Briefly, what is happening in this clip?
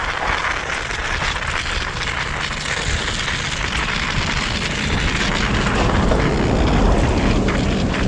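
Steady wind and road noise from riding a bicycle outdoors in winter.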